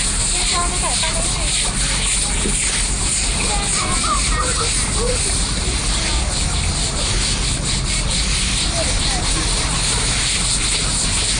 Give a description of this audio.
Brush, Clean the floor, Aircraft flying through